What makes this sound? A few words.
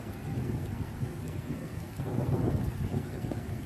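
thunder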